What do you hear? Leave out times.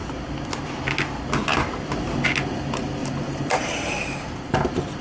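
Light clicks and crackles of masking tape being pressed and smoothed onto a small plastic model part.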